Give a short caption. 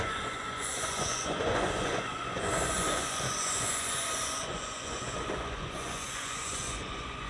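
A Washington Metro Kawasaki 7000-series railcar train pulling into the station and braking: steady rail noise, a thin high squeal, a whine falling in pitch as it slows, and repeated bursts of high hissing.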